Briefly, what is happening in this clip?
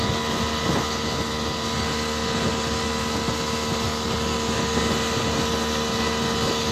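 Speedboat's 75 hp outboard motor running at speed with a steady whine.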